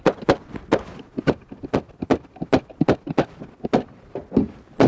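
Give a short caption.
Bostitch 16-gauge pneumatic stapler driving 2-inch staples into the wooden corners of a beehive super: a sharp crack with each shot.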